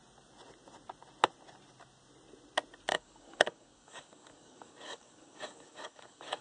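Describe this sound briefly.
Screwdriver working the screws of a laptop's plastic bottom panel.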